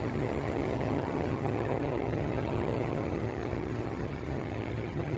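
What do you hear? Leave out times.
Steady rush of the flood-swollen Rio Paraíba's muddy water churning below a bridge.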